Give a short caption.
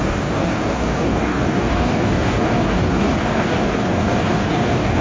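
Tunnel car wash equipment: water jets spraying onto a car make a steady hiss.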